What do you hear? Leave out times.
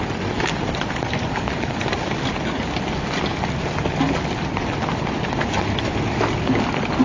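Steady hiss of light rain, with a few scattered knocks and rustles.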